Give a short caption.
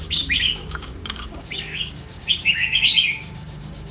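A toothbrush scrubbing plastic and metal fan parts in a basin of soapy water, with quick rubbing strokes and short wet bursts scattered throughout.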